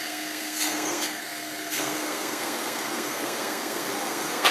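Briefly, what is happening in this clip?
1985 Kerstar KV15/1 commercial tub vacuum running steadily as its floor tool is pushed over carpet.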